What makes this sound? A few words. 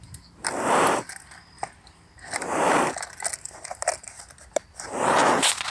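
cow breathing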